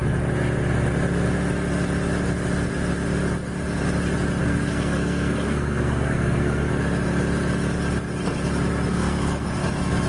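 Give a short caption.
A generator and a Sunnen cylinder-honing machine running steadily, the hone's mandrel turning inside a Harley-Davidson JD motorcycle cylinder that is worked back and forth along it by hand.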